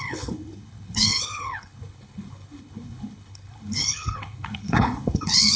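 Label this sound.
kitten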